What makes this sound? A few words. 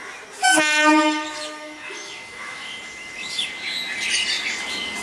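train horn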